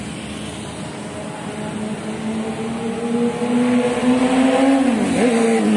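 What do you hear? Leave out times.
A road vehicle passing close by. Its engine note climbs and grows louder as it approaches.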